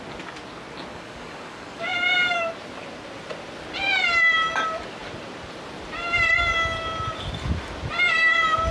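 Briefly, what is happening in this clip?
A cat meowing.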